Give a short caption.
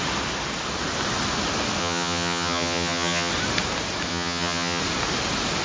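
A steady, even rushing noise, with faint voices of people talking.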